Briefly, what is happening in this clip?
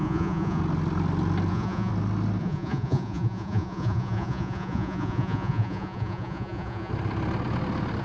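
Diesel engines of a Mahindra Yuvo tractor and a JCB 3DX backhoe loader running under work, the engine note shifting up and down in pitch several times.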